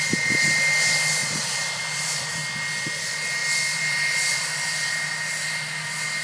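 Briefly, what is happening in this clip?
Airbus A320-232's two IAE V2527-A5 turbofans running at low taxi power as the airliner taxis, a steady high whine over a low drone.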